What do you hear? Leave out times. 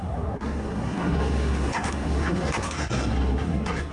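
Vehicle driving along a road.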